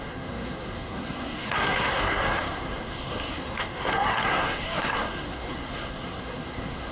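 A cake-decorating turntable being turned by hand, three times. Each turn is a click followed by a short rolling noise, and a single click comes near the end.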